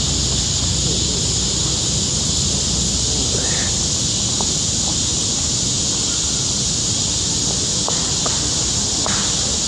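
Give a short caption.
Steady high-pitched drone of an insect chorus.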